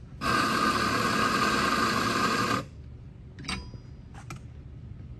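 Mahlkönig E65S GbW grind-by-weight espresso grinder running for about two and a half seconds, grinding a dose of about 12 g into the portafilter, then stopping abruptly. A couple of light clicks follow as the portafilter is handled.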